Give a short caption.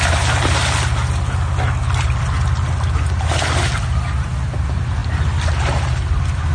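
A hunting dog vocalizing over a steady low rumble.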